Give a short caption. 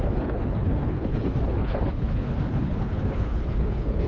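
Wind buffeting the microphone while riding a Yamaha MT-03 motorcycle at speed, with the engine's drone faintly underneath, its pitch drifting slowly up and down.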